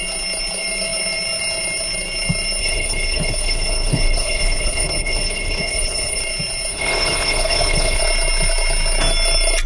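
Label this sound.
alarm clock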